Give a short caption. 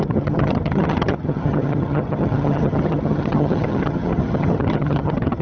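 Wind buffeting the microphone of a camera held at a moving car's window, a loud rough rushing.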